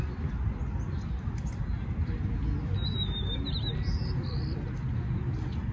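Outdoor ambience: a steady low rumble of wind on the microphone, with a bird giving a short, rapidly warbling chirp about two and a half seconds in.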